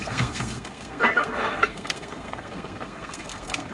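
Cola-braised chicken boiling hard in a shallow pan, a steady bubbling hiss, with a brief clatter about a second in and a few light clicks near the end.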